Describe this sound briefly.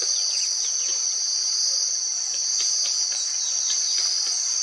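Steady, high-pitched drone of insects running throughout.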